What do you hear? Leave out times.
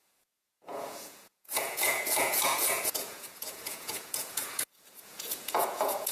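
A four-bladed sheet-metal fan from a space heater being rubbed and polished by hand, with rasping strokes.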